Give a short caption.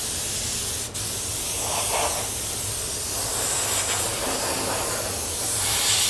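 Compressed-air paint spray gun hissing steadily as it lays a tinted colour coat.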